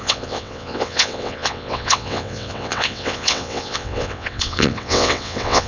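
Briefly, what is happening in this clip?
Close-up chewing: a person eating with the mouth shut, with many sharp, irregular crunching and smacking clicks.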